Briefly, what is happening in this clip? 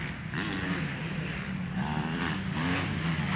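Dirt bike engines revving up and down as the bikes ride the track, their pitch rising and falling over and over, sometimes two engines at once.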